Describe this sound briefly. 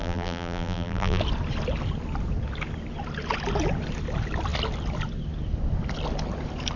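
Wind buffeting the action-camera microphone as a steady low rumble, with small waves slapping and sloshing in many short splashes.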